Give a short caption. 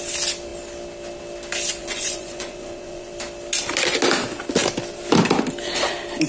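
Plastic and glass kitchen containers knocking and clinking as they are picked up and handled.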